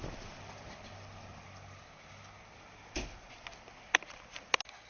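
Thunder rumbling, loudest at the start and dying away over about two seconds. Then come a sharp knock and a few short clicks from the camera being handled as it swings round.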